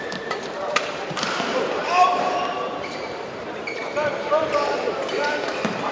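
Badminton doubles rally: sharp racket strikes on the shuttlecock in the first second or so, then short squeaks of shoes on the court mat as the players move, over the hum of a large hall.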